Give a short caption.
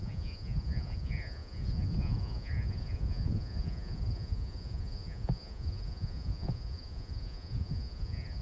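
A chorus of crickets singing, one steady high-pitched drone that never breaks, with irregular low rumbles on the microphone that are at times louder than the insects.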